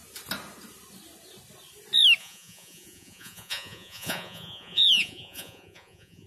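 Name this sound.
white-eye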